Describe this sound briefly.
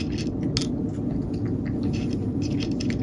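A cat eating dry kibble, with irregular crunching and chewing throughout. A steady low hum runs underneath.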